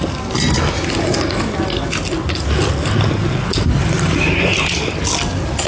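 Close-up eating sounds: chewing and biting of roast chicken and fried sel roti, with hands pulling the chicken apart. A few sharp clicks and knocks are scattered through it, the loudest about half a second in.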